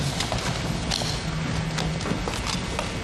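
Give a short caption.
Scattered light clicks and knocks at irregular intervals, desk and microphone handling noise in a large hall, over a faint low hum that comes and goes.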